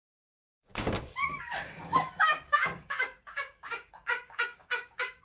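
A person laughing hard in a long run of short "ha" bursts, about three a second, starting about a second in.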